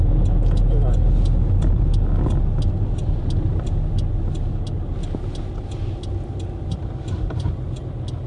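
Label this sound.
car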